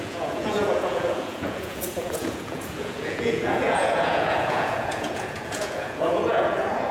Exiting Grand Central-42nd Street Station through a less known passage that leads to a lobby of a building.